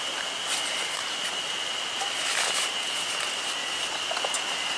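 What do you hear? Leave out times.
A steady high-pitched insect drone runs throughout, while a backpack's gear is handled with scattered light clicks and rustles.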